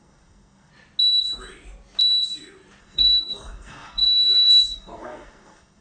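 Interval timer beeping the end of a work interval: three short high beeps a second apart, then one longer beep about three and a half seconds in.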